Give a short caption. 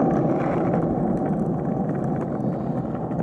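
Skateboard wheels rolling on rough asphalt: a steady low rumble with a few faint clicks.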